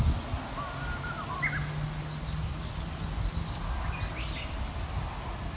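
Light wind in a bamboo grove: a faint rustle of leaves over a low rumble, with a few short bird chirps scattered through.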